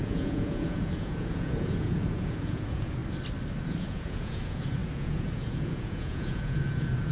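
Steady low rumble of outdoor background noise, with faint short bird chirps scattered through it, a clearer one about halfway through.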